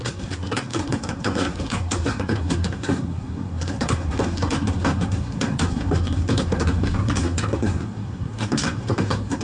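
A cat chewing, heard as quick, crisp crunching clicks in three bursts with short pauses between them.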